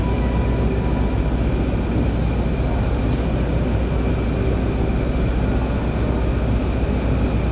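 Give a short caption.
Steady low rumble of trains standing in a station shed, with a faint steady high-pitched whine over it and no change in level.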